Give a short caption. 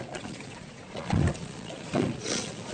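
Wind buffeting the microphone on a small boat on choppy water, with irregular low thuds.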